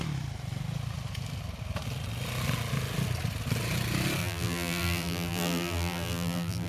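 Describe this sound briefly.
Enduro dirt bike engines revving up and down, their pitch rising and falling repeatedly, with clattering of wheels over stones.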